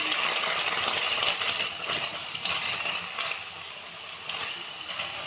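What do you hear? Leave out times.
Raw potato matchsticks sizzling in hot mustard oil in a kadai just after going in, a steady hiss that slowly eases off, with a few sharp pops and crackles through it.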